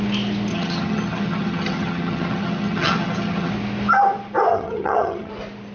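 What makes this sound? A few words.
dog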